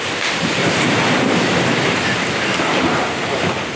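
A roomful of people sitting down at once in upholstered chairs: a steady spread of rustling and shuffling from clothes and seats, with one sharp click about half a second in.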